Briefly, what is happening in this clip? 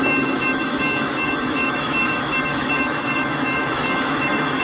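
Railroad grade-crossing warning bell ringing steadily with the gates down, over a continuous rumbling noise of rail vehicles and traffic.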